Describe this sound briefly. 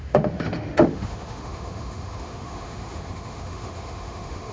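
Canoe being paddled on calm water.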